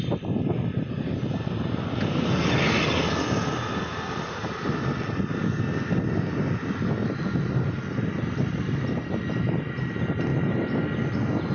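Wind rushing steadily over the microphone while cycling along a paved road, a dense low rumble that turns briefly hissier about three seconds in.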